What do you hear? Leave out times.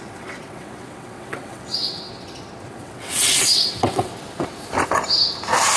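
Cardboard packaging being handled as a box is opened and a cardboard insert tray is lifted out: scattered light taps.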